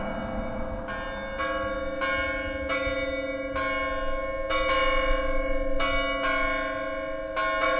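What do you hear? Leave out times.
Church bells ringing.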